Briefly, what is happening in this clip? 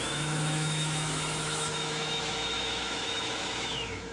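M7 railcar's steady running hum.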